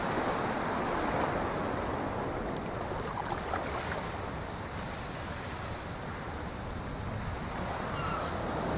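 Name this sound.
sea waves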